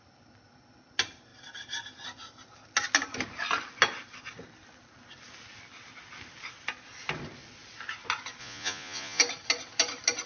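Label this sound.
spatula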